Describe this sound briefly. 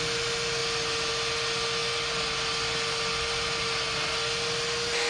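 Electric chainsaw running at a steady high whine while its bar is worked over the wooden hull planking to shave the surface smooth, so-called chainsaw sanding.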